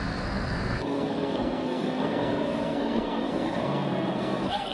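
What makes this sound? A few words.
noise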